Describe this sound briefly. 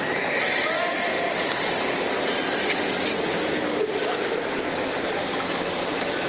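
Steady dense background noise of a busy terminal hall, with indistinct voices in it.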